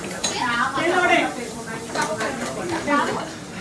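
Metal spoon stirring and scooping thick cream in a ceramic bowl, clinking against the bowl, with people talking in the background.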